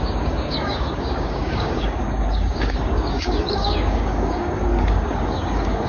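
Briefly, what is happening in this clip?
Birds chirping.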